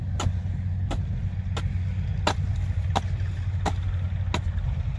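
Hand hoe chopping into dry field soil in a steady rhythm, eight strikes about two-thirds of a second apart, over a steady low rumble.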